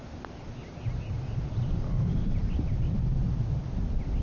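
A putter strikes a golf ball once, a short sharp click about half a second in. After it comes a low wind rumble with faint, brief bird chirps.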